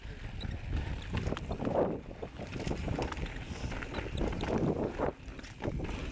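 Wind noise on the microphone over the rumble of a mountain bike rolling down a rough dirt trail, with many small clicks and knocks from the bike.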